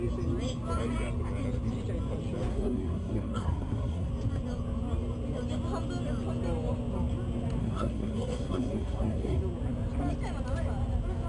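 Cabin running noise of an N700 series Shinkansen travelling at speed: a loud, steady low rumble with a steady hum. Faint voices of passengers talking run underneath.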